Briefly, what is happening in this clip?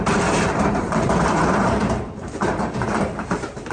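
Corrugated-metal roll-up storage unit door being unlatched and pushed up, rattling.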